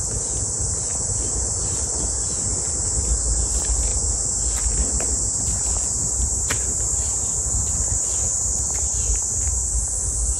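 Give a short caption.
Steady, high-pitched insect chorus of summer crickets or cicadas.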